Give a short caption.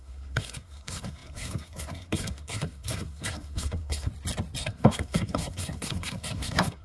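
Hand ratchet on a long socket extension clicking rapidly as it unscrews a front bumper mounting bolt inside the wheel arch. The clicking runs in two spells.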